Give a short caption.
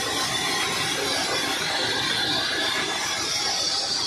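Horizontal band sawmill running, its blade cutting through a log with a steady high-pitched squeal.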